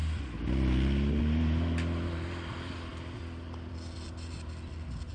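GBS Zero open-wheeled kit car's engine accelerating past and away: the engine note dips about half a second in, rises in pitch, then fades steadily as the car drives off into the distance.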